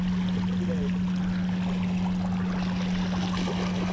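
A steady low hum over the even rush of the river.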